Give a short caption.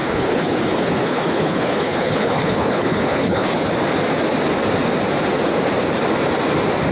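Ocean surf breaking over shoreline rocks, a steady continuous wash of waves.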